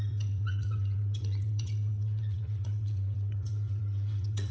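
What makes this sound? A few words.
dishes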